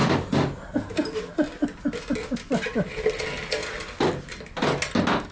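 Metal clinking and knocking as an oily socket and bolts are handled. There are a few sharp clanks near the start and again near the end, with a run of quick light ticks between.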